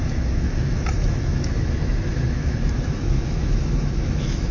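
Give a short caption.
Steady rumble of a car driving, heard from inside the cabin: engine and tyre noise on a snow-covered road.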